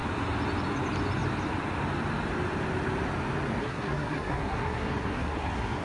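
Steady distant city traffic, an even low rumble with a faint hum, heard from a hillside overlooking the city.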